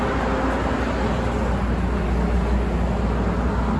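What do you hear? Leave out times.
Steady low hum and hiss of a CTA 2600-series rapid-transit car standing at the platform with its doors open, its onboard equipment running while it waits.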